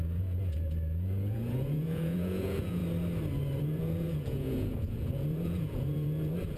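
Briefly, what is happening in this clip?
Lada rally car's four-cylinder engine heard from inside the stripped, caged cabin, revving hard and dropping again over and over through gear changes and lifts.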